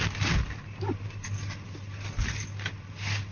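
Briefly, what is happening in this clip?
Rustling and light taps of a pop-up fabric cat house being handled and set down on carpet.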